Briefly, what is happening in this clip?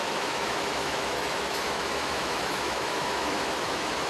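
Steady hiss of a room recording with no speech.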